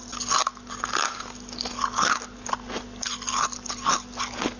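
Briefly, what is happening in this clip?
A person biting into and chewing a clump of freezer frost: many sharp, irregular, crisp crunches with wet chewing between them.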